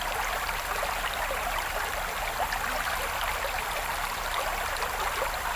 中路坑溪溼地, Puli Township - Stream
Stream, Flow
Zoom H2n MS+XY